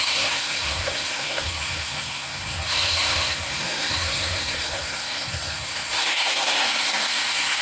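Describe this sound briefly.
Turmeric-coated pieces of snakehead (shol) fish sizzling in hot oil in a pan.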